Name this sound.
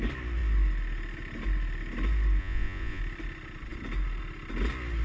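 dirt bike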